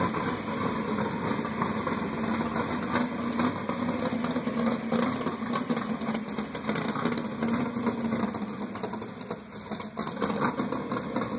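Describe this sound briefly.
A 1940 Studebaker coupe drag car's engine idling steadily, loud and unbroken.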